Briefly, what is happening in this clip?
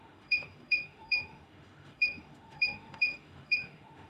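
Handheld e-PoS ration machine's keypad beeping at each key press as an Aadhaar number is typed in: about ten short, high beeps, unevenly spaced.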